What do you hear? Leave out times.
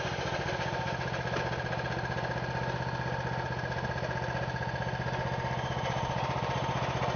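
Portable band sawmill's petrol engine running steadily.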